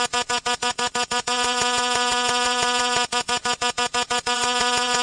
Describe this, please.
Sound effects > Objects / House appliances
Christmas Tree LED Electromagnetic Field Recording #005
Electromagnetic field recording of a Christmas Tree LED (Light Emitting Diode). The pickup coil is placed on top of the LED and it's capturing part of the sequence where LEDs are turned on and off sequentially. At minute #0:22 the LEDs are again changing the intensity gradually. Electromagnetic Field Capture: Electrovision Telephone Pickup Coil AR71814 Audio Recorder: Zoom H1essential